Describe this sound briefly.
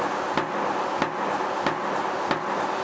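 Mechanical power press punching razor-blade tape from steel strip.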